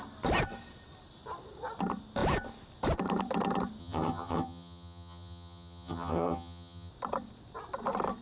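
FPV quadcopter stuck high in a tree, its motors in turtle mode kicking in short bursts that stall against the branches and are cut off each time by the Voltara ESC's stall protection. The last, longer burst wavers up and down in pitch.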